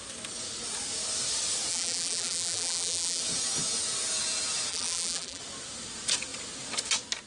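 Black adhesive plastic insulating sheet being peeled off a laptop's motherboard: a steady tearing hiss for about five seconds that stops abruptly, then a few sharp crinkles and snaps as the loosened sheet is handled.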